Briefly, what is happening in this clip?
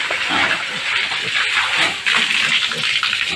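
Piglets squealing and crying in a pen.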